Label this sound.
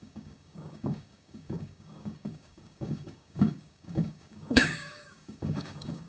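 dog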